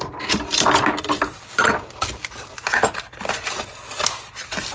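Small cardboard box being handled and opened by hand: irregular taps, scrapes and sharp clicks of the carton and its flap, the loudest click about three seconds in.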